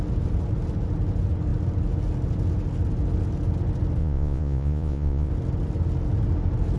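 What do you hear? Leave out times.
In-cab sound of a Jayco Seneca Super C motorhome on a Freightliner chassis cruising at highway speed: a steady low rumble of engine and road noise with a constant drivetrain hum over it.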